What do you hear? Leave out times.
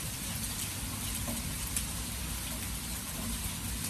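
Steady rain falling on open water and grass: an even, constant hiss with scattered ticks of individual drops, over a low rumble.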